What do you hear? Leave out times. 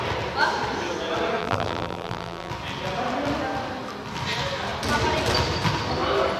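Balls bouncing again and again on a sports hall floor, with people chattering, all echoing in the large hall.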